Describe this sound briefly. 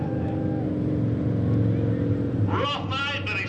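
Dirt late model race car engine running steadily at low speed.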